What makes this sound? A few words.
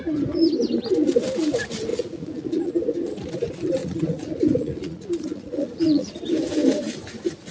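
pigeon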